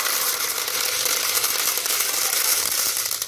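Glass marbles pouring from a plastic jar into a plastic bucket of marbles: a steady, dense clatter of glass on glass and plastic.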